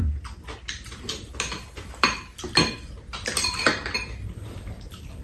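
Spoons and chopsticks tapping and scraping against bowls while eating: a run of irregular light clinks.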